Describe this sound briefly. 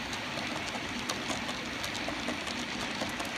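Model train of Southern Railway diesel locomotives and loaded coal hoppers running past on the layout's track: a steady running noise with scattered clicks from the wheels on the rails.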